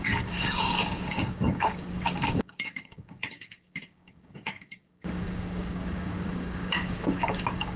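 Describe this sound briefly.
Kitchen prep sounds of strawberries being hulled and put into a glass mug: scattered clinks and taps of a knife, spoon and glassware.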